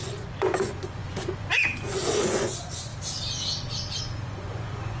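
Young duck giving two short, falling calls while being shampooed by hand, with bursts of splashing and wet rubbing in its soapy feathers in the middle, over a low steady hum.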